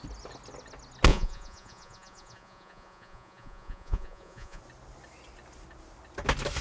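A car door slams shut once, sharply, about a second in; a few seconds later the SUV's rear tailgate is unlatched and lifted open with a quick cluster of clunks.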